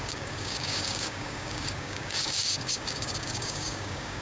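A single soft click about a third of a second in, then a brief louder rustle a little past halfway with another click right after it, over a low steady hum of room noise.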